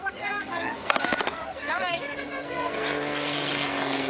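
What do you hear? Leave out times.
Messerschmitt Bf 108 Taifun's piston engine and propeller as the plane flies past overhead.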